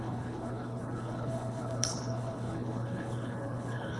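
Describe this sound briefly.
Plastic clothespins being handled and clipped onto fingers.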